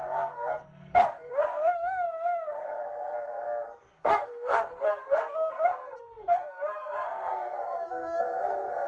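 A dog howling in long, wavering howls, along with a singer on the television, broken by a few short, sharp, loud cries.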